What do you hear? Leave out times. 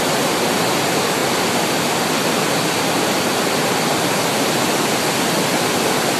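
Broad stepped waterfall in heavy flow, swollen by recent heavy rain, making a steady, even rush of falling water with no let-up.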